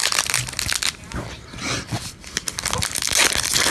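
Foil Pokémon booster pack wrapper being torn open and crinkled by hand: sharp crackling, thinning out around the middle and densest near the end.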